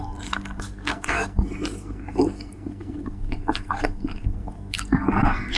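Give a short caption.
A person chewing and biting fresh fruit close to the microphone: irregular wet clicks and smacks of the mouth.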